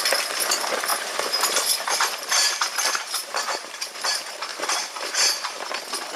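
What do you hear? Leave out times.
Team of Percheron draft horses pulling an Oliver 23A horse-drawn sulky plow through the soil: hoofbeats mixed with the clatter of harness and the plow's steel frame.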